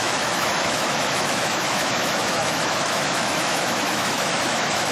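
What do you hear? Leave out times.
Fast mountain stream rushing and splashing over rocks close by, a loud, steady rush of water.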